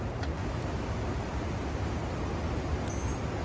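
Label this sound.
pressure cooker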